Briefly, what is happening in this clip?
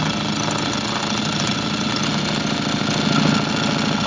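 Power drill running steadily, its bit grinding and scratching an angled groove into a kayak's plastic deck, used like a mill to start the hole.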